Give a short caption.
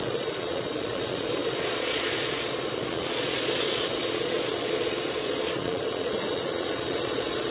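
Handheld electric spray gun running steadily as it mists cooking oil over a smoker's metal grates to season them. A motor drone with airy hiss, the hiss growing brighter in several short stretches.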